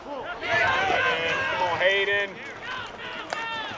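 Several voices shouting and calling out in raised, drawn-out calls, with one sharp crack near the end.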